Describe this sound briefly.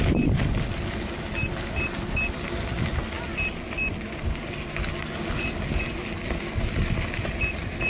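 Low, uneven wind and handling rumble on an action camera's microphone.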